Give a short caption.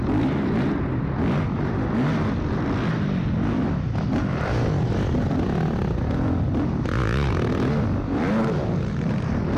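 Dirt bike engine revving up and down under hard throttle as the bike is ridden around a supercross track, heard close up from a camera mounted on the bike.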